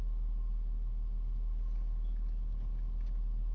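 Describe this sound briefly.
Car engine idling, a steady low drone heard from inside the cabin.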